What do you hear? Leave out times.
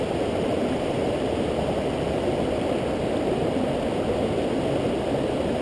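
Rushing water of a rocky river running over riffles: a steady, even rush.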